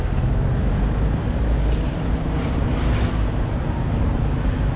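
Steady street noise in the rain: car traffic running past, with wind rumbling on the microphone.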